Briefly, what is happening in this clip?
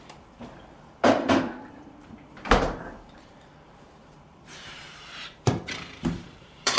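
Kitchen sink foley.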